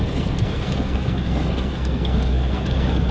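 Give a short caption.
Vehicle cabin noise while driving over a rough, ungraded bush track: a steady low engine and road drone with a few small knocks from the bumpy ride.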